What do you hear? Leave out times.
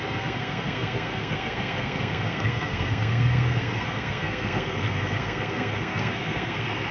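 Steady low engine rumble heard from inside a vehicle's cabin.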